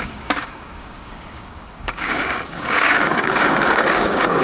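Skateboard wheels rolling, starting about two seconds in and growing louder, after a couple of light clicks near the start.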